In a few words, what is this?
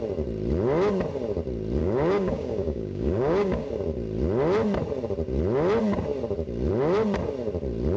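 motorcycle engine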